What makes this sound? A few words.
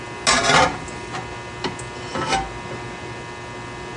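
spatula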